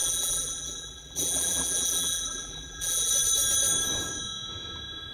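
Altar bells (sanctus bells) rung three times at the elevation of the chalice, about a second and a half apart, each ring a bright cluster of high tones that fades away, the last dying out slowly. The bells mark the consecration of the wine at the Eucharist.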